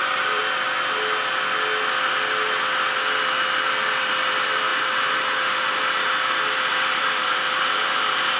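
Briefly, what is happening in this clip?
Sherline CNC mill running a warm-up program: a steady motor whir with its spindle on, while the stepper-driven axes traverse at about 32 inches a minute.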